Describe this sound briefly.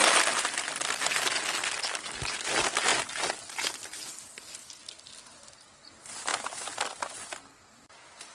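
Crinkling, rustling handling noise with scattered light clicks, in two spells.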